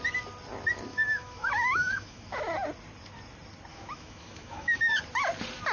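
Young red-nose pit bull puppy whimpering while being handled: short high squeaks, then a few longer wavering whines, a pause, and another burst of squeals about four and a half seconds in.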